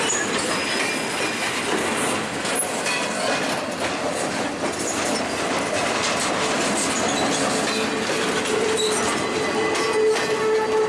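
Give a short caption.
Freight train of TTX flatcars rolling past: a steady rumble of steel wheels on the rails, with rhythmic clickety-clack over the rail joints and occasional thin wheel squeals.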